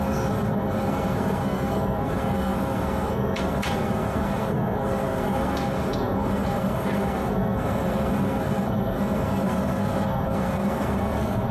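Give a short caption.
Direct-to-garment T-shirt printer running mid-print.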